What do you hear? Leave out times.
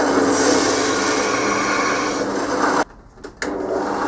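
Bench drill press running with a steady motor hum while the bit cuts through a metal casting.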